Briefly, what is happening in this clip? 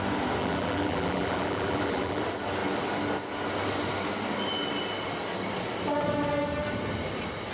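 A Class 66 diesel locomotive passes.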